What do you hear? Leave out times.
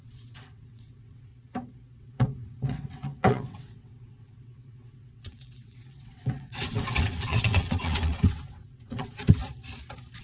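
Irregular clicks, knocks and scrapes as a bearded dragon is fed from tweezers in its enclosure.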